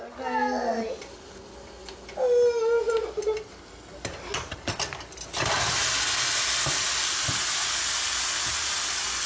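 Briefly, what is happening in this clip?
Seasoned turkey necks going into a hot stovetop pot.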